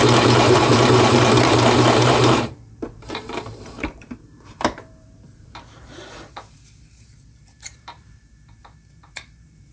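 Electric sewing machine stitching a seam at a steady run, stopping suddenly about three seconds in. A few faint clicks and handling sounds follow as the fabric is drawn out from under the presser foot.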